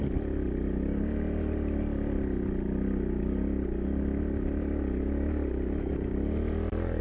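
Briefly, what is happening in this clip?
Suzuki DR200's single-cylinder engine running continuously while riding a dirt trail, its revs rising and falling with the throttle.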